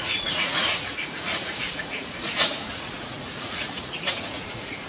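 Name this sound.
birds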